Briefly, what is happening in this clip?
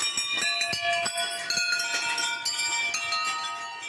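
Many metal temple bells struck over and over at once, their ringing tones of different pitches overlapping into a continuous clangour.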